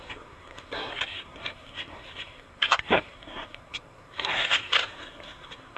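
Close rustling, scraping and knocking as a wild mammal noses at a trail camera and moves over dry leaf litter right beside it. It comes as irregular crackles with a sharp knock a little before the middle and a louder cluster of scuffs about three-quarters of the way through.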